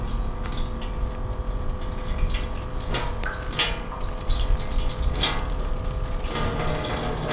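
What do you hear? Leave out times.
Water from a pump-driven camp faucet running into a stainless steel sink.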